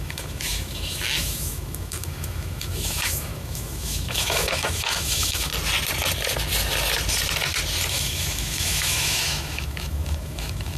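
Origami paper rustling and crinkling as it is folded corner to corner into a triangle and creased flat by hand, making the diagonal folds of a crane base. A cluster of sharp crackles comes about three and a half to seven and a half seconds in, as the creases are pressed down.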